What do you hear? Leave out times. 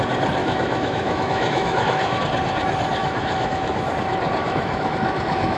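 Passenger coaches rolling past at speed, wheels clattering over rail joints.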